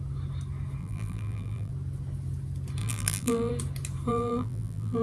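A makeup brush brushing faintly over the skin, against a steady low hum. Near the end come a few soft clicks, then three short hummed notes about a second apart.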